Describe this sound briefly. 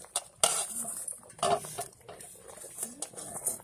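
Irregular sharp clicks and clinks around a large metal pot of soup cooking over a wood fire.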